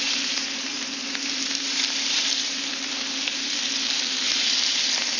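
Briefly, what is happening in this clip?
Venison medallions searing in hot oil in a stainless steel frying pan: a steady sizzle, with a steady low hum underneath.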